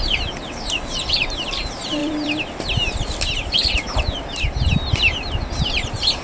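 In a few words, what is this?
chicken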